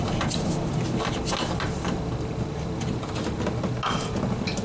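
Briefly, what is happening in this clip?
Scattered light clicks and taps of a gloved hand handling parts under a car during an oil change.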